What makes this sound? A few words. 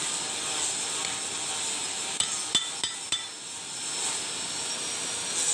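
hammer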